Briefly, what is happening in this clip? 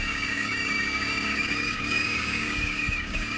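Racing ride-on lawn mower engine running hard at high revs with a steady high whine.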